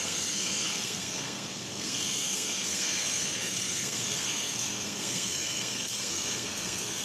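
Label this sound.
welding arc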